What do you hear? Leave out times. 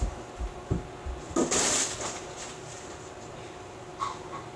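Quick running footsteps on a carpeted floor, about six footfalls.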